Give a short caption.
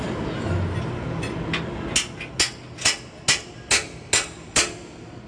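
Metal knocks and clinks of hand tools working on a vehicle's underside during gearbox removal.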